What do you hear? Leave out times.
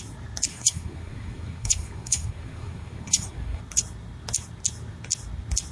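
Typing on a smartphone's on-screen keyboard: about sixteen short, sharp key-tap clicks at an irregular pace.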